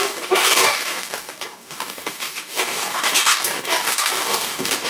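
Latex modelling balloon squeaking and rubbing under the hands as it is twisted, with one louder burst just under a second in.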